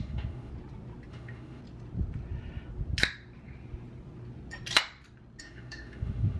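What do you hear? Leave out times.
Aluminium drink can being opened by its pull tab: a few small clicks.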